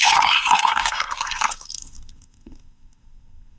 Water being poured, with a small drip in the background right at the end.
Liquid, aqua, bottle, filling, fluid, pour, pouring, splash, stream, trickle, water